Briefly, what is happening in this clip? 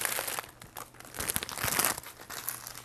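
Foil trading-card pack wrapper crinkling as it is handled, in irregular crackles.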